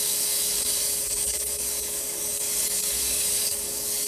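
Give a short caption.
Sandblast cabinet gun blasting abrasive at a rusty steel pipe fitting.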